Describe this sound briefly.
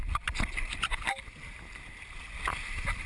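Water rushing down a fibreglass waterslide channel as a rider slides through it, with frequent sharp splashes and knocks of water hitting a camera carried down with him.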